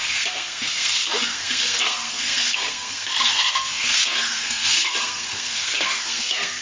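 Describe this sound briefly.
Tomato wedges sizzling in hot oil in a metal wok, stirred with a metal ladle that scrapes and clicks against the pan over and over.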